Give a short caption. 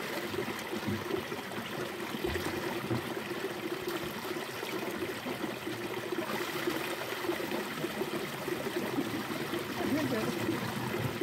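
Spring water trickling steadily from a small spout into a plastic jerrycan as it is filled, with a shallow stream running over stones.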